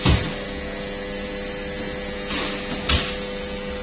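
Steady electrical hum with two dull knocks on a cutting table about three seconds apart, the second just after a short scraping swish.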